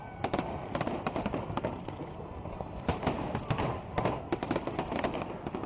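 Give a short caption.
Fireworks display.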